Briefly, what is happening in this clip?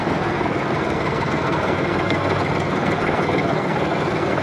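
An engine running steadily, with an even, unchanging rumble like heavy machinery idling.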